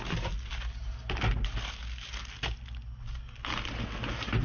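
Plastic food packaging rustling and crinkling as it is handled, with a few sharp knocks, over a steady low hum.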